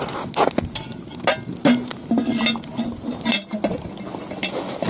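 Irregular sharp clicks and light metallic clinks around a steaming cast iron cauldron of stew over a wood fire, with a faint sizzle.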